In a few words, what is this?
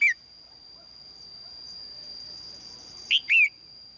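bulbul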